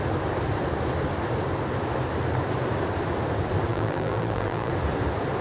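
Steady rush of flowing water over rocks, an even unbroken noise, with some low wind buffeting on the microphone.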